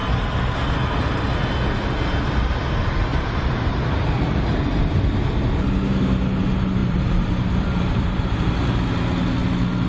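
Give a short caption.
Oshkosh HEMTT heavy military trucks' diesel engines running, a steady low drone with road noise.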